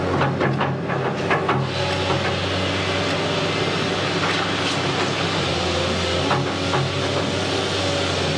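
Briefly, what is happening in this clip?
Caterpillar 321D excavator's diesel engine running steadily under load while it digs soil.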